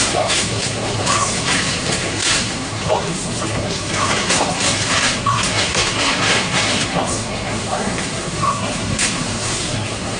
Supermarket Ambience
Ambience of a Supermarket in Switzerland.
ambience, cash, cashier, cash-register, change, checkout, field-recording, grocery, market, money, people, shop, shopping, store, supermarket, wallmart